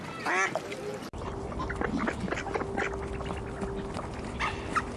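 Duck quacking: one loud quack from a white domestic duck about half a second in. After that come a few soft, short calls and light clicks from a mallard drake pecking at gravel, over a faint steady tone.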